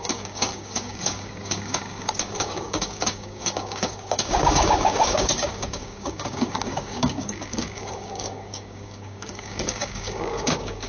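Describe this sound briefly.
Rock pigeons cooing softly.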